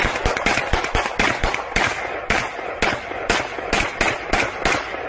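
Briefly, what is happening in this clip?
Rapid, uneven gunfire from several shooters firing at once at a tracked ballistic shield.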